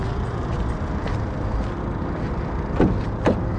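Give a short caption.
A Ford Kuga's door being opened and someone getting in.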